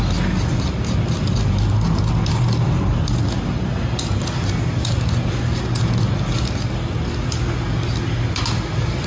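Hand-held vegetable peeler scraping the skin off potatoes: a run of short, irregular scraping clicks, over a steady low hum.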